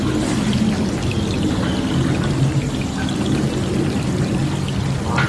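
Steady rain falling on a pond's open water: an even hiss with many small drop ticks, heaviest low down.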